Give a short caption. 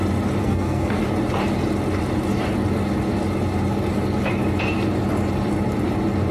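Metal tongs tapping now and then against a frying pan as spam pieces are turned in oil, over a steady hiss and a low hum.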